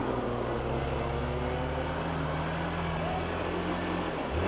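Hero Xpulse 200's single-cylinder engine running steadily at low speed as the bike is ridden through floodwater, with a brief rise in pitch near the end.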